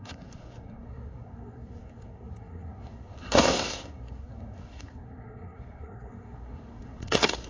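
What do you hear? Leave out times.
Light clicks and knocks of plastic containers being handled and set down on rock, over a faint steady outdoor background.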